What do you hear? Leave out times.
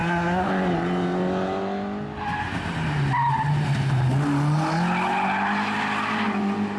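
Rally cars passing one after another at racing speed, their engines revving hard. The engine notes climb and drop again and again as they change gear, lift off and accelerate away.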